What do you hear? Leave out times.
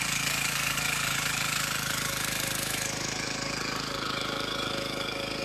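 Small single-cylinder engine of a walk-behind trenching tiller running steadily under load with a knocking beat, as the machine cuts and throws soil.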